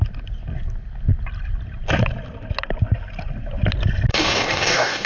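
Underwater recording of a band-powered speargun shot at a yellowtail: a muffled low rumble with scattered clicks and knocks, the sharpest and loudest crack about two seconds in. About four seconds in it cuts abruptly to a loud above-water hiss of wind and water.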